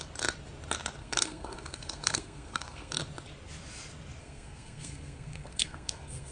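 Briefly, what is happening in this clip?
Wet mouth sounds of a twist lollipop being licked and sucked close to a microphone: irregular smacks and clicks of tongue and lips on the hard candy, over a steady low hum.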